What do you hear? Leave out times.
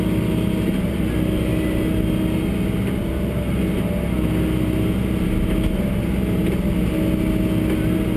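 John Deere 75D excavator's diesel engine running steadily while the arm and bucket are worked, heard from inside the operator's cab.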